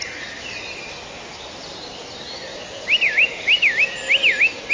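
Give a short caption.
Songbirds singing.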